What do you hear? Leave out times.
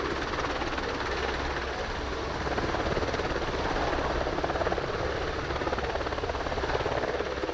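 Royal Navy Merlin Mk2 (AgustaWestland AW101) three-engined helicopter hovering low: steady rotor and turbine noise that swells and eases slowly in loudness as the helicopter shifts position.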